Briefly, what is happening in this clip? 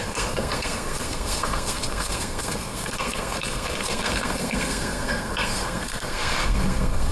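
Light, irregular clicks and ticks of a small hand screwdriver turning out a tiny screw that holds a mounting bracket to a model locomotive's underframe.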